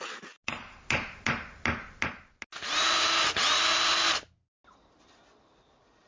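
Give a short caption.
Workshop tool sounds cut together.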